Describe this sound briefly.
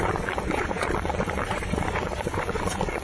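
Dense, steady crackling and sizzling from a large wok of popcorn over a wood fire, as a liquid coating is poured onto the hot popcorn.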